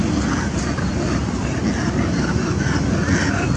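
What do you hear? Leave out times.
Macaques giving short squeaks and calls over a steady low rumble.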